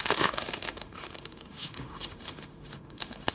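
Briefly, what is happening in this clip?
Crinkly wrappers of Bowman baseball card packs rustling and tearing as the packs are lifted out of a cardboard box and ripped open.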